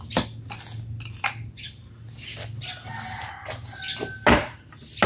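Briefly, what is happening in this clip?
Several sharp knocks and clicks of hands and a screwdriver on the plastic handlebar cover of a Honda Spacy scooter, with quieter handling sounds between them.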